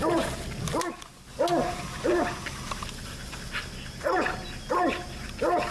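A hunting dog barks repeatedly, about eight short barks with a pause in the middle, while holding a wild hog at bay.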